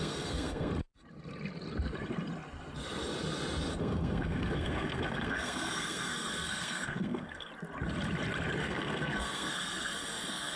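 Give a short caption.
Scuba diver breathing through a regulator: hissing inhalations alternate with bubbling, rumbling exhalations.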